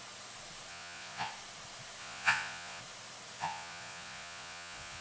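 Computer mouse buttons clicking three times, about a second apart, over a faint steady hiss, with two soft low knocks near the end.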